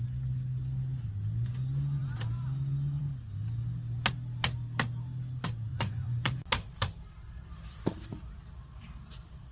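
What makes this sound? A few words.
bamboo slats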